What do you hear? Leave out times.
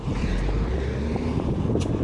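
A bus on the move: a steady low rumble of engine and road noise, with wind buffeting the microphone.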